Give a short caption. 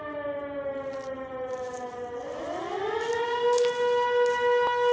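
Civil-defence air-raid siren sounding an alert.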